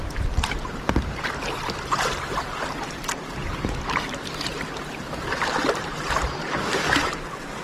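Kayak paddle strokes in choppy sea water: the blades dip, pull and lift out in turn, with splashing and dripping at each stroke, over wind rumble on the microphone.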